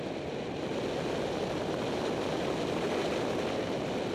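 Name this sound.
wind noise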